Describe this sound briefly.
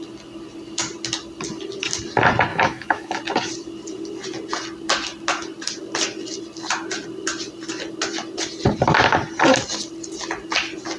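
Tarot cards being shuffled by hand: a long run of quick soft flicks and riffles.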